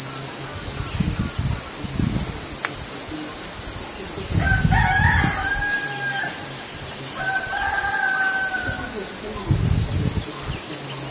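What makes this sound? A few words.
rooster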